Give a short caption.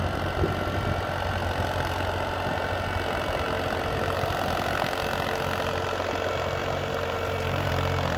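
Mahindra 265 DI Power Plus tractor's three-cylinder diesel engine running steadily under load while pulling an 11-tine cultivator through the soil.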